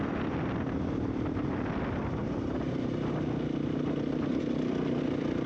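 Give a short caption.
KTM 350 EXC single-cylinder four-stroke dirt bike engine running under way, holding a steady note that changes pitch with throttle.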